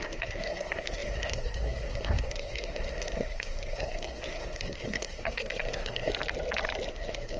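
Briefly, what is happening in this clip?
Underwater sound picked up by a submerged camera: a steady watery rush with many scattered sharp clicks and crackles, and a couple of low thumps.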